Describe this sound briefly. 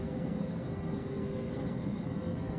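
Airbus A321 jet engines heard from inside the cabin, humming steadily while the plane taxis.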